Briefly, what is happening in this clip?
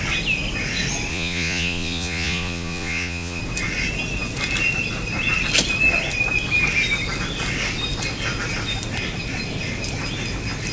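Outdoor ambience: small birds chirping over a steady high-pitched tone, with light patter and rustling.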